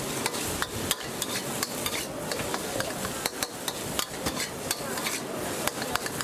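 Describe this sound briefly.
A metal wok spatula scrapes and clanks against a steel wok while chicken fried rice sizzles as it is stir-fried.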